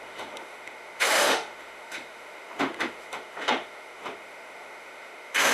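Cordless power driver whirring in short trigger bursts as it runs down a bracket bolt: one strong burst about a second in, a few faint brief ones, and another strong burst near the end.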